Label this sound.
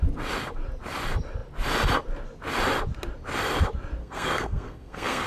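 breathing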